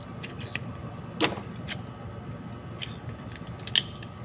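A few light clicks and taps from wires being handled and routed at a magnetic contactor, the sharpest about one and a half seconds in and near the end, over a steady faint hum.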